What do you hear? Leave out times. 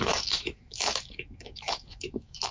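Close-up crunching bites and chewing of battered, deep-fried whole anchovies, bones and all, heard as runs of crisp crackles.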